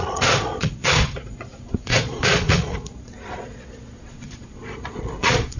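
A few light knocks and rubs from handling the laminated particleboard panels of a flat-pack bookcase: one knock about a second in, three close together a little later, one more near the end, and quiet stretches between.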